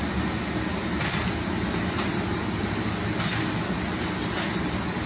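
Steady low rumble of vehicle and street noise, with short scraping swishes every second or so as sacks are slid onto the stack.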